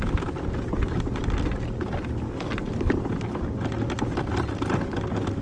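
Electric mobility scooter rolling along a rough asphalt street: a faint steady motor whine over a low hum and the fine crackle of small tyres on the pavement.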